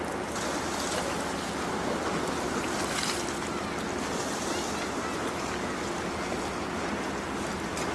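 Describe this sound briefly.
Steady low drone of the Great Lakes bulk freighter Hon. James L. Oberstar passing close by, with water washing along its hull and wind on the microphone.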